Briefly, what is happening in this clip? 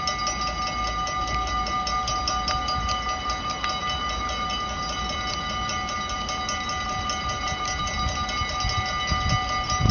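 Level crossing warning bell ringing in rapid, even strokes as a freight train approaches.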